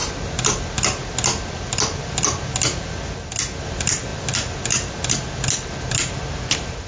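Relays on an HHC-N8i8OP eight-channel network relay module clicking as they are switched on and off one after another from the control software. About sixteen sharp clicks at an uneven pace of roughly two a second, stopping about half a second before the end.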